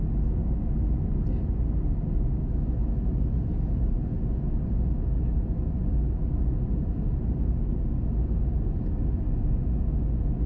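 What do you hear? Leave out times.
Airliner cabin noise on approach: a steady low roar of jet engines and rushing airflow heard from inside the passenger cabin, with a faint whine on top.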